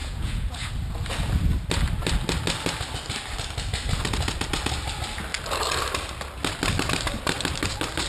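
Paintball markers firing in rapid strings: about half a dozen quick shots about one and a half seconds in, then a longer string of around a dozen shots near the end.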